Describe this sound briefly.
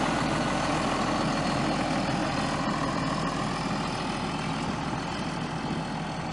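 Cummins ISM 10.8-litre inline-six turbo diesel in a Blue Bird LTC40 coach bus, running steadily.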